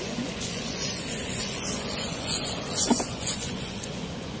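Water splashing and spraying: a hissy run of splashes lasting about three and a half seconds, with a few louder spikes, the loudest about three seconds in.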